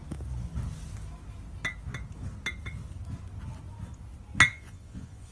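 Glass Coca-Cola bottles clinking as a hand handles them: a few light, short clinks with a brief ring, the loudest about four and a half seconds in.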